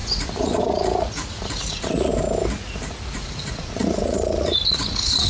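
Domestic cat purring faintly in three short bursts, one per breath, with pauses between.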